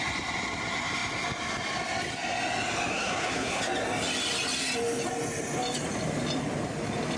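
LNER A4 Pacific steam locomotive 60007 passing at close range, a steady loud mix of exhaust, motion and wheel-on-rail noise. A brief loud hiss comes about four seconds in, and the sound changes abruptly near the end.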